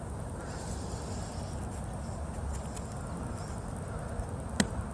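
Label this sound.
ambience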